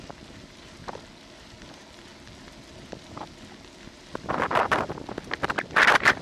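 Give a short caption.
Bicycle ride heard from a camera mounted on the bike: steady tyre and road noise with wind on the microphone.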